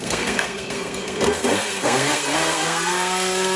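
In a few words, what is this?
chainsaw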